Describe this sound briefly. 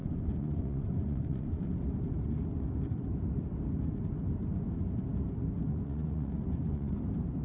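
Jet airliner's engines at takeoff power heard from inside the cabin: a steady, deep rumble with rushing noise as the plane rolls down the runway and climbs away.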